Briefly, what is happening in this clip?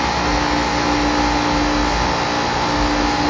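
A steady hum with a few held tones over a hiss, unchanging throughout.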